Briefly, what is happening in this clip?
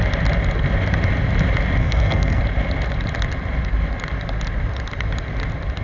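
Riding a Piaggio X Evo 125 scooter on a wet road in rain: wind rushing over the microphone with the hiss of wet tyres and spray, and raindrops ticking on the camera.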